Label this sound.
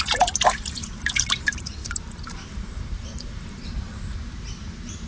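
water splashing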